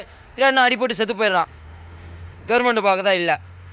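A man speaking in two short phrases, with a steady low hum underneath that carries on through the pauses.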